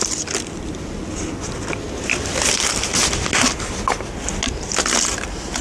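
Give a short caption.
Fishing floats being put away in a plastic float tube: the cap is pulled off, floats are slid in and the cap is pushed back on. This gives scattered plastic clicks and knocks.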